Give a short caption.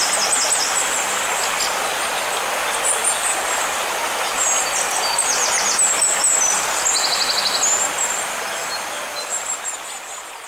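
Tropical forest ambience.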